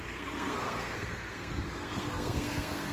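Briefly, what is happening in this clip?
Street traffic: cars passing by one after another, the sound swelling and fading with each pass.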